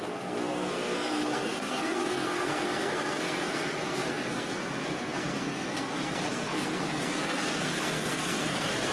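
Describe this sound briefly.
Steady engine noise of motor vehicles running.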